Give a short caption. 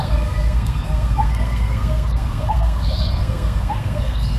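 Forest birds calling.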